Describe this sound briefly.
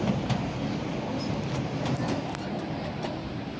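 Narrow-gauge railway carriage rolling along the track, heard on board: a steady rumble with frequent sharp clicks and rattles from the wheels and running gear.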